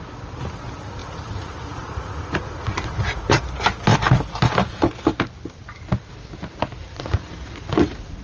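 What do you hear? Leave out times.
Irregular knocks, taps and clicks of objects and packaging being handled and moved.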